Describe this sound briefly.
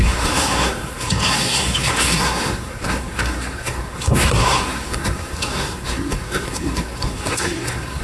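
Silicone spatula stirring and scraping crisp rice cereal through sticky melted marshmallow in a saucepan, an uneven crunchy scraping with a few sharper knocks of the spatula against the pan.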